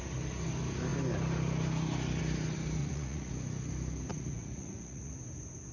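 A motor vehicle passing on a nearby road: a low engine and tyre rumble that swells about a second in and fades away over the next few seconds. Crickets chirp steadily behind it.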